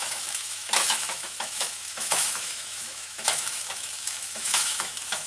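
Fish pieces and broccoli sizzling in oyster sauce in a stainless-steel saucepan, with a wooden spatula stirring and scraping through them in repeated strokes about every second and a quarter over a steady frying hiss.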